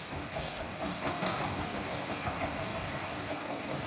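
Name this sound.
boat engine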